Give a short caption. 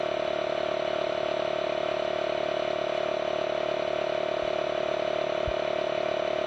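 DeWalt 20V cordless tire inflator's compressor running with a steady hum as it pumps a tire up to a preset 14 psi.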